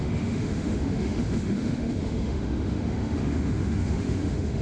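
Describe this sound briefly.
Freight train rolling past at a grade crossing.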